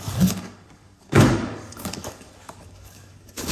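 Cardboard boxes and packages being shifted and set down on a wooden workbench: a few knocks and scuffs, the loudest a thud about one and a half seconds in.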